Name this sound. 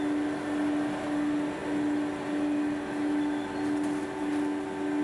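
tearing machine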